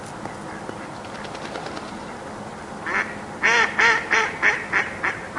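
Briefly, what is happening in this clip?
Mallard hen quacking.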